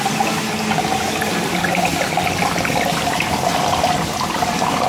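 Water pouring and trickling into the chamber of a model canal lift lock, over a steady hum.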